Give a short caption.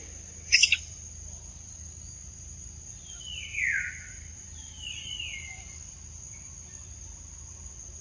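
Steady high-pitched drone of an insect chorus.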